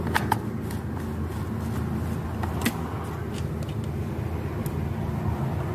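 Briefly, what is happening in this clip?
Small clicks and taps of screws and a screwdriver as an industrial sewing machine's control board is screwed back into its metal case, over a steady low background hum.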